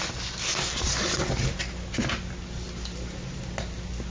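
Hands handling a mailed package on a tabletop: faint rustling of paper and packaging with a few light taps and clicks, the rustling a little louder about a second in.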